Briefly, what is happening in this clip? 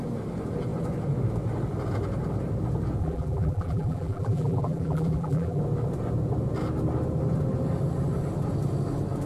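Mercedes-Benz OH1526 coach's diesel engine running under way, heard inside the cabin with tyre and road noise.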